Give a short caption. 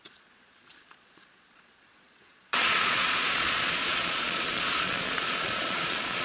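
Surf washing up a sandy beach.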